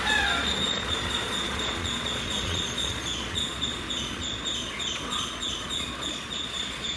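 Insects chirping steadily, a high, evenly pulsed chirp repeating about three times a second.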